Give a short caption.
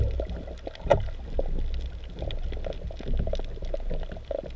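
Underwater water noise heard through a GoPro Hero3+ in its waterproof housing.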